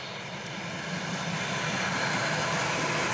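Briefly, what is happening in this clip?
Six-car ER9M electric multiple unit passing on the line, its wheels on the rails and a steady hum.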